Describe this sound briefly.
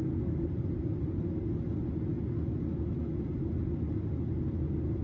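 Steady, loud cabin drone of a Boeing 737-800 in its climb after takeoff.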